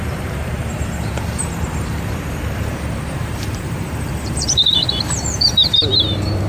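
Steady outdoor background noise with a bird chirping, a quick run of high chirps about four seconds in.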